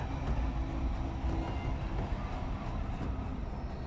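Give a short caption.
A steady low rumble with a faint held tone above it: a cinematic sound-design rumble.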